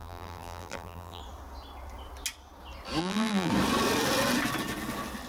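Electric motorcycle's motor run at full current and maximum acceleration: a whine that sweeps up sharply and falls back within about a second, followed by a rushing noise that fades as the bike pulls away. Two small clicks come before it.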